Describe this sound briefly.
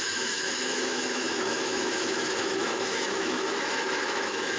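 Corded electric drill running a YATO YT-6045 diamond core bit through a hollow clay brick: a steady motor whine over a gritty grinding of the bit on the fired clay.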